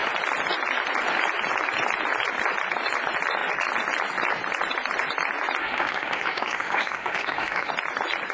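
Audience applauding: dense, steady clapping throughout.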